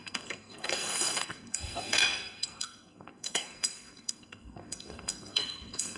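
Metal cutlery clinking and scraping against a plate and the tabletop, with one sharp clack, the loudest, a little over one and a half seconds in, and a few lighter clicks after it.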